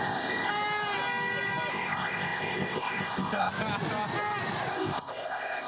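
A horn (dudka) blown by a trained bear, sounding one long steady note for about three seconds, with people's voices rising and falling before and after it.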